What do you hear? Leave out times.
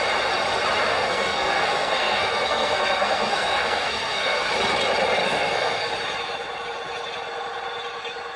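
A long freight train of bogie tank wagons rolling past close by, its wheels and running gear making a loud, steady rumble with several high steady ringing tones.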